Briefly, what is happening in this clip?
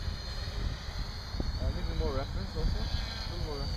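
Small electric quadrotor's motors and propellers whining overhead as it hovers under autonomous altitude hold, the pitch wavering as the motor speeds shift. Wind gusts buffet the microphone throughout.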